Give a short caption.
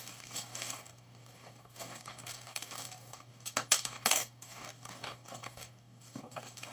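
Hands rummaging through a zippered cosmetics pouch: small items clicking against each other and plastic crinkling in scattered bursts.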